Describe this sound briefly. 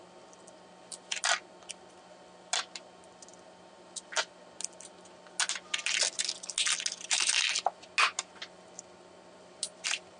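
Hands handling small plastic gel polish bottles and brush caps: scattered sharp clicks and taps as they are picked up and set down.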